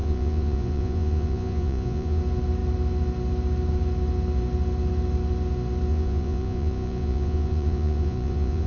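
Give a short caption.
Steady electrical hum with a few fixed whining tones and a faint hiss, unchanging throughout, with no programme sound over it.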